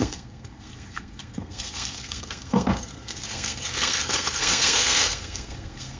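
Tissue paper crinkling as a bayonet is unwrapped, with one sharp knock a little before the middle and a louder rustle of the paper about four seconds in.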